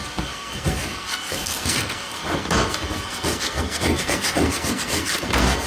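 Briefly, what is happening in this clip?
Hand-held metal paint scraper scraping peeling layers of later paint off the steel roof of a 1972 Volkswagen Type 3. It goes in a run of short, uneven rasping strokes.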